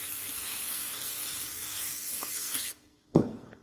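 Aerosol spray can hissing steadily as a cleaning or coating spray is sprayed onto a plastic car trim cover. It stops suddenly just before three seconds in, followed by a single sharp knock.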